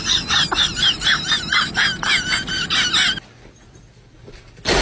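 An animal squealing: a fast run of high-pitched squeals, about four a second, that stops about three and a half seconds in. Near the end comes a short, loud burst of noise.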